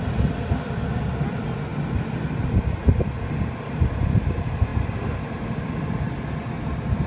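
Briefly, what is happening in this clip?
Steady low rumbling background noise with a faint hum.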